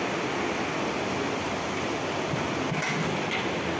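Steady rush of flowing river water, with two sharp clinks about three seconds in, half a second apart.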